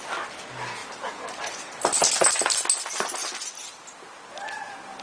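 American Staffordshire terrier vocalising: a quick flurry of short noisy sounds about one and a half seconds in, then a faint, thin whine near the end.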